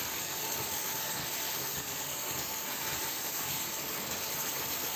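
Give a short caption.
Steady machinery drone of a crane lifting a steel box girder on its chain sling.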